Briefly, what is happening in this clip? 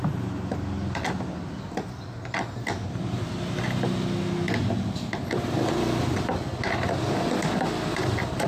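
8 mm ring spanner clicking and scraping on the bolts of a washing machine's plastic outer tub as they are undone one by one.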